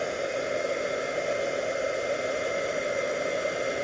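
Stampin' Up! heat tool (a craft heat gun) running steadily, blowing hot air to dry damp, ink-stamped watercolor paper: an even rushing hum with a faint high whine.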